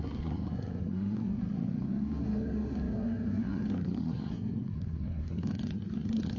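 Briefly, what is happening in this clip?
ATV engine running under load on a rough dirt trail, its pitch rising and falling again and again with the throttle, with some rattling over the bumps.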